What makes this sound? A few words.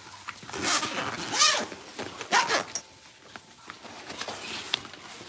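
handling noise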